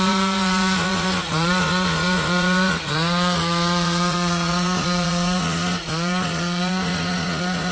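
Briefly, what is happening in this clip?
Petrol two-stroke chainsaw running at full throttle as it cuts into a rubber tree trunk.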